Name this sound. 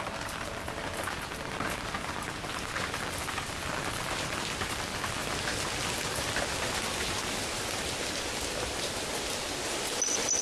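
rain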